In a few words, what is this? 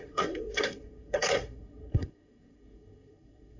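ladle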